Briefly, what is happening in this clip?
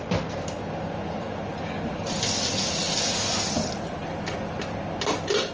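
A kitchen tap runs briefly.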